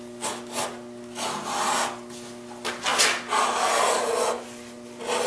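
Wooden draw-gauge strap cutter pulled along the edge of a side of veg-tan leather, its blade slicing off a strip. It scrapes in about five pulls of up to a second each, with short pauses between.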